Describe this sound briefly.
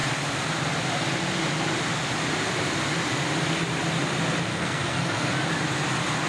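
Traffic on a flooded street: motorcycle and car engines running and tyres pushing through standing water as one steady noise.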